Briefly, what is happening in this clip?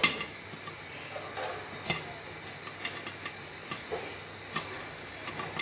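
Popcorn kernels popping in hot oil inside a pot covered with a glass lid.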